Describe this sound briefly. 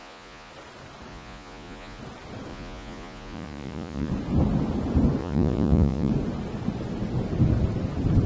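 Steady rain with thunder.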